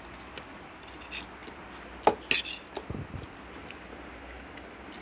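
Forks clicking and scraping against a shared plate of fried instant noodles, scattered and irregular, with the sharpest clink a little over two seconds in and a dull knock about a second later.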